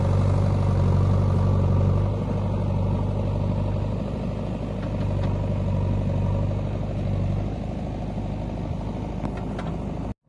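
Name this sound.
backhoe loader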